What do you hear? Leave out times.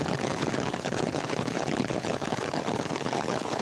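Heavy rain falling steadily: a dense, even patter of drops that holds without let-up.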